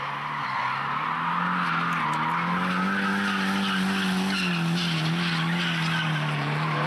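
Nissan S14 drift car sliding sideways under power, its tyres screeching continuously. The engine is held high in the revs, its pitch climbing about one and a half seconds in and dipping slightly later on.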